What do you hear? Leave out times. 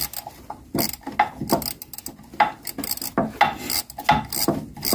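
A hand socket ratchet clicking in long rapid runs of strokes as a 10 mm bolt on the timing-belt end of the engine is worked loose from above.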